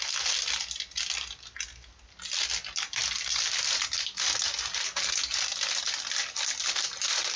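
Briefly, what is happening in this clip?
Plastic packaging crinkling and rustling in the hands, with many small sharp clicks of hard parts knocking inside it: a bag of small PC-case accessory parts being opened and handled.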